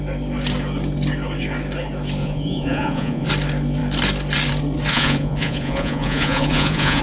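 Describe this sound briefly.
Plastic roasting bag crinkling in bursts as baked turkey pieces are turned over in it with a fork and a silicone spatula, with small clicks and scrapes of the utensils.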